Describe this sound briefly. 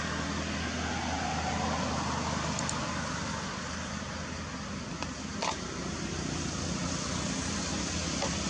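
Road traffic passing: vehicle engines swelling and fading one after another.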